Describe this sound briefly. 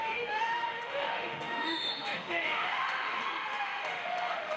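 Basketball game in play in a gym: a ball dribbling on the hardwood court, with indistinct voices in the hall.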